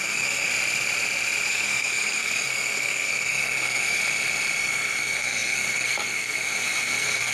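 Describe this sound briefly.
Food processor motor running steadily with a high whine as its blade churns heavy whipping cream into butter.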